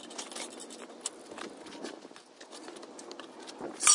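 Light handling noises at a workbench: many faint clicks and rustles, with a short, louder rustle about four seconds in.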